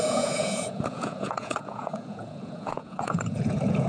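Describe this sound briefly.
Underwater scuba breathing through a regulator.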